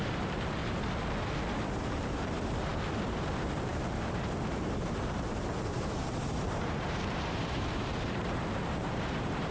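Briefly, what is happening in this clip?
Steady wind rush buffeting the microphone of a rider on a Zero electric motorcycle at highway speed; the quiet electric drive adds no engine note, so the wind dominates.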